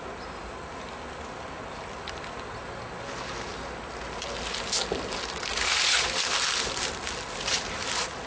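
Footsteps through dry leaf litter and ivy ground cover, starting about four and a half seconds in and getting louder, over a faint steady background hiss.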